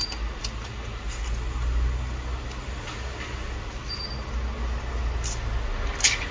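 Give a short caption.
Steady low rumble with scattered clicks and crinkles of a plastic adhesive sheet being handled and fitted to a phone's back glass.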